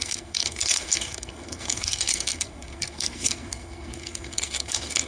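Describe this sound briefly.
Plastic Transformers Siege Chromia action figure being handled and transformed: a run of small clicks and rattles as its joints and panels are moved.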